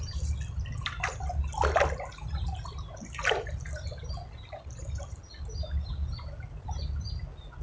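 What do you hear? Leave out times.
Shallow, clear river water trickling and flowing over a stony bed, faint and steady.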